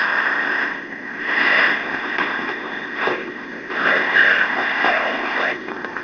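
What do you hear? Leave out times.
1959 Bulova Model 120 tube AM clock radio playing a faint, hissy broadcast voice through its small speaker.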